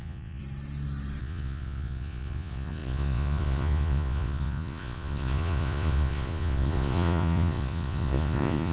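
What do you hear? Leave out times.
Nissan Navara pickup's engine pulling hard up a steep rocky climb, the revs surging and easing several times, with a few sharp knocks mixed in.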